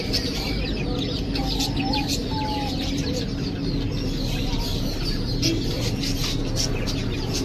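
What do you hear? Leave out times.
Caged doves and other small birds: many high chirps and twitters throughout, with occasional short, low coos from the doves, over a steady low hum.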